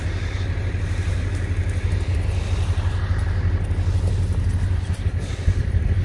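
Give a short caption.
A steady low rumble with no clear pitch, heaviest in the bass and wavering slightly in loudness.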